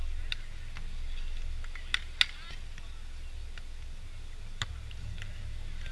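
Low rumble of wind on the microphone, with a few sharp smacks of hands hitting a beach volleyball during a rally. The loudest smack comes about two and a half seconds in.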